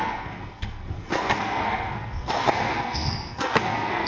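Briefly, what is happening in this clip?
Squash rally.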